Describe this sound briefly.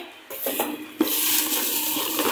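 Cookware and utensils clinking and clattering.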